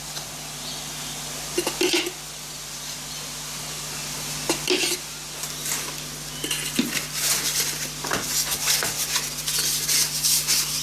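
Scattered knocks and clinks of plastic containers and a scoop as powder coating powder is scooped into the plastic cup of an Eastwood powder coating gun and the cup is fitted to the gun. A steady low hum sits underneath.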